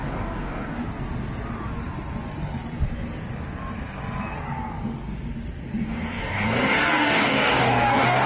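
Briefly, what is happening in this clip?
Road traffic: a steady low engine rumble.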